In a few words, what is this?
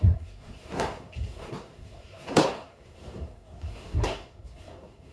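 ribbon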